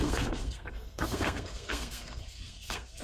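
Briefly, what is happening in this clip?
Soft, irregular clicks and rustles of a person handling things at a desk, over a steady low hum.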